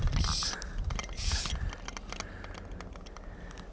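Sharp, irregular clicking with two short hissing scrapes in the first two seconds, then quieter clicks: handling noise from a fly rod, line and reel as the line is worked in by hand and the reel is taken up.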